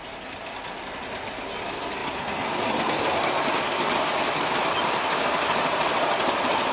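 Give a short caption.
Large-scale garden railway model train running along the track: its wheels rumble and click over the rail joints.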